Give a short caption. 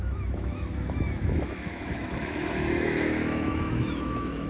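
A vehicle passing on the road.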